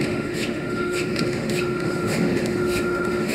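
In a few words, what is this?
nylon pants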